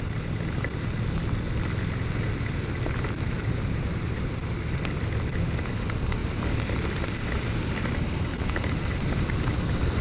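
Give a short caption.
Heavy rain falling steadily, heard while riding a motorcycle, with a steady low hum underneath.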